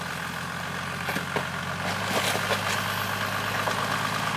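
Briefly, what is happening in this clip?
Toyota Land Cruiser HDJ81's 1HD-T turbo diesel straight-six running at low revs as it crawls up a steep rocky climb. It grows slowly louder as it comes closer, with a steady high whine over the engine and a few sharp clicks and knocks along the way.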